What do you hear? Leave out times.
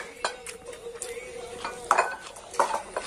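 A metal spoon clinking and scraping against ceramic bowls and plates as rice is served, in a string of irregular sharp clinks.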